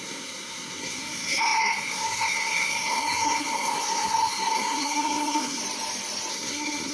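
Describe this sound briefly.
Small CNC wood lathe running and cutting a wooden spindle: a steady machine whine with several held tones.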